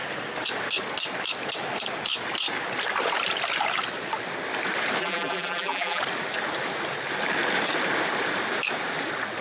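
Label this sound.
knife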